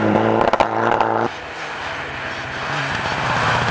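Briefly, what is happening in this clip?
Mitsubishi Lancer Evolution rally car's turbocharged four-cylinder engine revving hard through gear changes as it passes on a snowy stage.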